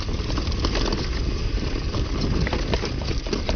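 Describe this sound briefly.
Mountain bike riding fast down a dirt forest trail: tyres rumbling over roots and stones, with constant knocking and rattling from the bike. Wind buffets the microphone.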